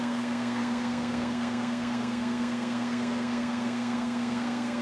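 Electric tower space heater's fan running steadily, a constant whir with a steady hum.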